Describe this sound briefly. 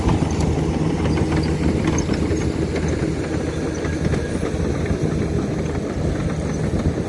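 Diesel engines of a crawler bulldozer and dump trucks running steadily.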